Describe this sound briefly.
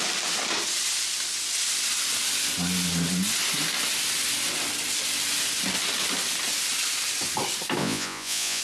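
Plastic bags crinkling and rustling as frozen bagged specimens are handled in a chest freezer, with scattered sharp knocks.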